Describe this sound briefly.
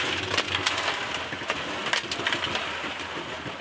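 Small portable cement mixer running, a batch of concrete and gravel churning and rattling in its turning drum over a low motor hum.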